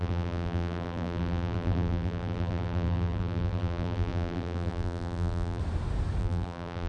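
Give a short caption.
Steady rush of water, with wind buffeting the microphone in uneven low gusts.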